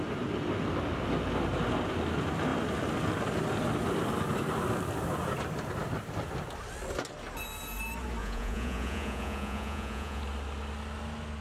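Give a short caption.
2012 Ford F350 with the 6.7 Power Stroke diesel plowing a lot: a steady rush of engine and road noise as it works toward the camera.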